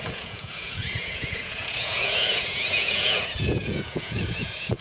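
Electric 1/8-scale Losi 8ight truggy with a Tenshock X812L brushless motor, its motor and drivetrain whining as it accelerates and then backs off, the pitch rising and then falling in the middle. A few low thumps and a sharp knock follow near the end.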